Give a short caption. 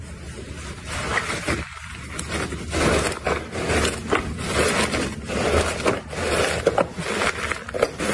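Hands squeezing and folding orange slime.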